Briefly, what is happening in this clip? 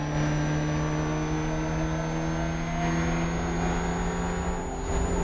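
Spec Miata's four-cylinder engine under hard track driving, heard from inside the cockpit, its note climbing steadily.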